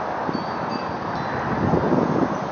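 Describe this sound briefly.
Outdoor wind rustling and buffeting the microphone, with scattered soft crackles from leaves.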